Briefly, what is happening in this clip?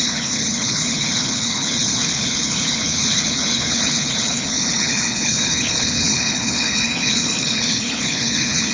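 Helicopter's turbine engines running on the ground: a steady rushing noise with a thin high whine held constant.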